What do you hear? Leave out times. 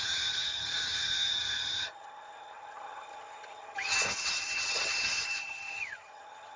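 Metal lathe running while a tool cuts a cast-iron flywheel: two spells of loud cutting noise.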